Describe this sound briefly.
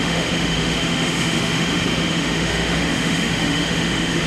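Steady machine hum: a low drone with a thin high whine held above it, without change.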